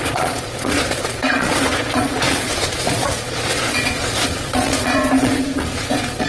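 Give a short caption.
Gizzards in sauce sizzling in an enamelled Dutch oven while a spoon stirs them, with scrapes and knocks of the spoon against the pot.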